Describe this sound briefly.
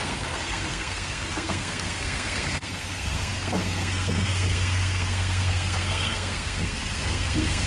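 Steady rain hiss on a wet street with the low, steady hum of a vehicle engine underneath.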